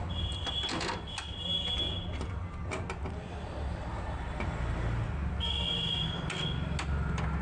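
Screwdriver working a screw loose on a copier's sheet-metal frame: a scattering of sharp metallic clicks and knocks, the loudest right at the start, over a steady low hum.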